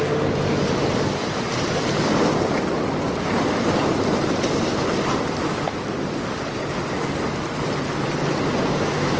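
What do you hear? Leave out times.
A steady rush of wind on the microphone and of river water, under a low, steady hum that fades and returns: the engine of the passing CSL Niagara, a 222 m bulk carrier.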